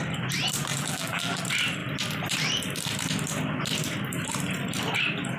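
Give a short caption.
Rainwater pouring in a thin stream into a shallow puddle, splashing and gurgling steadily, with many small drop splashes.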